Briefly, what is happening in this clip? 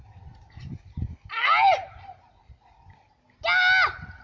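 A child's high-pitched shouts during karate sparring.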